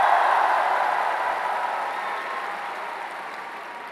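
Audience applauding, loudest at the start and slowly dying away.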